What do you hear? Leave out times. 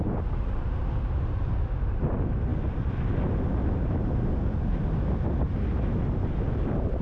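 Wind buffeting the microphone over tyre rumble from an Apollo Phantom V2 electric scooter riding along a paved path.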